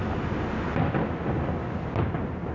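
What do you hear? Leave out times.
Fireworks display.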